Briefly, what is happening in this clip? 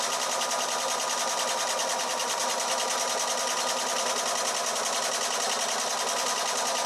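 Electric domestic sewing machine stitching a seam, running steadily at an even speed with its rapid needle strokes.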